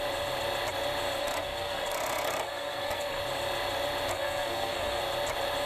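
Emulated TRS-80 floppy disk drive loading a program from disk: a loud, steady mechanical whirr with a constant hum and scattered faint clicks.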